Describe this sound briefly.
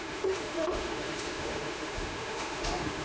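Thick creamy sauce simmering in a nonstick frying pan with a steady bubbling hiss, broken by about seven sharper pops and knocks from bubbles and a plastic slotted spatula in the pan.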